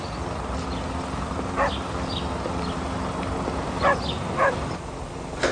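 A dog giving four short yips a few seconds apart, over steady background noise.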